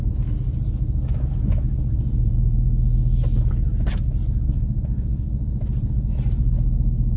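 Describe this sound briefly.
Chevrolet Silverado pickup crawling along a rough off-road trail.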